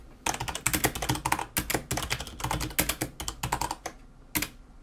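Typing on a computer keyboard: a quick run of keystrokes that starts about half a second in and stops around four seconds, with one more keystroke shortly after.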